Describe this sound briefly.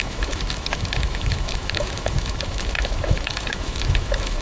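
Underwater reef ambience heard through a GoPro's waterproof housing: a dense, irregular crackle of sharp clicks, typical of snapping shrimp, over a low muffled rumble.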